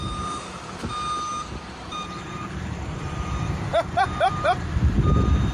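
A reversing alarm beeping steadily, about once a second, from a loader working in the yard. A little past the middle come four quick, loud rising chirps, and a low rumble follows near the end.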